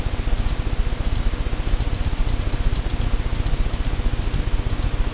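A rapid, irregular series of light computer-mouse clicks, over a steady low hum.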